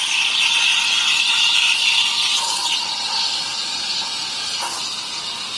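Gaggia Classic steam wand hissing as it steams milk in a stainless steel pitcher, a steady rushing hiss that eases and gets quieter after about two and a half seconds.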